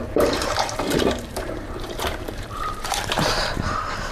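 Thick chicken kurma being poured from a pressure-cooker pan into a clay pot. There are sharp knocks at the start and about half a second in, then smaller clinks and scrapes of the pan against the pot.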